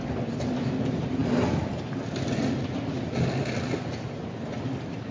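Steady background noise of a large tournament hall: indistinct distant chatter with a few faint clicks.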